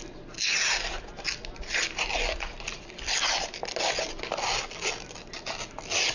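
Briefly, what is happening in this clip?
Paper label being peeled and torn off a cardboard crescent-roll dough can: a run of rasping rips and rustles.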